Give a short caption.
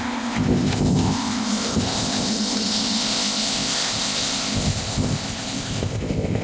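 Heavy trucks and a car passing on a rain-wet highway, their tyres hissing loudly through the water on the road, with a steady low hum from the trucks running under it. The first truck is a BharatBenz with a container.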